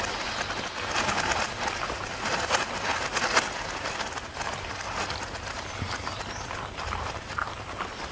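Dense, irregular crackling and clicking of a swarm of ants scuttling over one another, busiest about one and a half to three and a half seconds in.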